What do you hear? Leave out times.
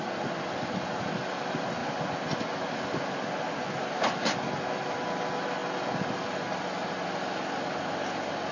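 Compact track loader's diesel engine running steadily under load while its hydraulic auger drive turns a steel ground screw into dry soil.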